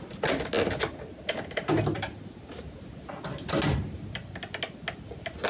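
Clicks, taps and clatter of a Greenworks 40V cordless chainsaw's bar and chain being handled and taken off on a wooden workbench. Scattered short knocks, the loudest about two and four seconds in.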